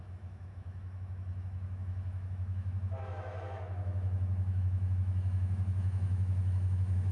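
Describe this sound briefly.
CSX diesel freight locomotive approaching and sounding its horn in four separate blasts.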